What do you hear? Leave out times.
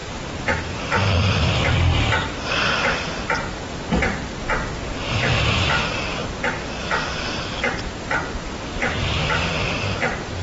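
A sleeping dog breathing slowly and deeply.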